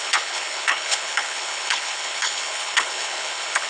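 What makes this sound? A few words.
knocking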